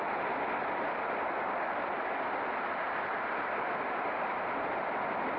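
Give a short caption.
Ruptured gas pipeline burning: a steady, unbroken rushing noise of gas jetting out and burning.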